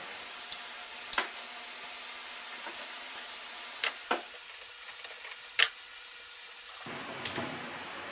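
Sharp metallic clinks and knocks of a hand tool and metal fittings on an oil cooler's line connections, about six of them at uneven intervals, the loudest about five and a half seconds in, over a steady hiss.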